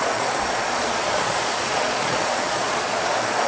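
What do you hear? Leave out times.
Vacuum cleaner running steadily: an even rushing of air with a steady motor whine, broken by a few brief clicks.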